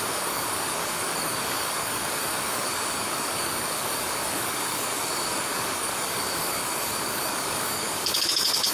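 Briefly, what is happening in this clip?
Steady rush of water pouring over a weir.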